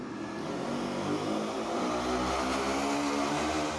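A motor vehicle passing nearby, its engine growing steadily louder to a peak about three seconds in, then beginning to fade.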